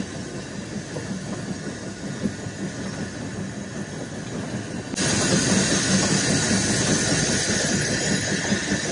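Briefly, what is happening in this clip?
Steam train with the R12 steam rotary snow blower rolling past, a steady hiss of steam over the rumble of the train.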